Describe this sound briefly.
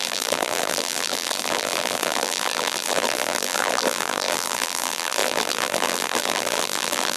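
Egg fried rice being stir-fried in a wok over a high gas flame: a steady hiss of burner and frying rice, with the steel ladle clanking and scraping against the wok at irregular moments, loudest a few times.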